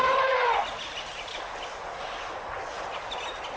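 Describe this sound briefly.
Elephant trumpeting.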